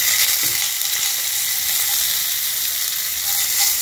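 Garlic cloves with dried red and whole green chillies sizzling steadily in hot mustard oil in a frying pan, stirred with a spatula. A brief sharp knock near the end.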